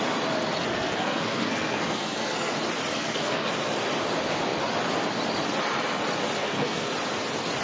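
Steady, loud din of hardwood sawmill machinery: the chain conveyors of a waterfall grading line running, with no single knock or clatter standing out.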